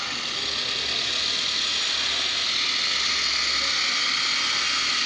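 CNC wood router with a saw-blade attachment running at speed: a loud, steady, high rushing noise with faint steady tones in it, rising slightly over the first second.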